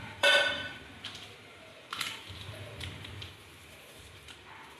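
Handling sounds at a plastic blender jug: a sharp knock with a short ring about half a second in, a weaker knock at about two seconds, then faint clicks and rustles as a paper sachet is handled over the jug.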